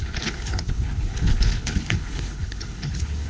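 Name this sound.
wind noise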